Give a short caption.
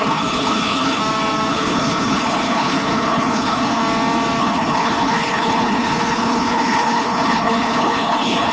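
Gas Go-Ped scooter's small two-stroke engine running at high, nearly steady revs under way.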